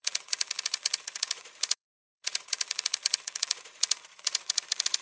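Typewriter keystrokes, rapid clattering clicks in two long runs split by a half-second pause, as text is typed onto the screen.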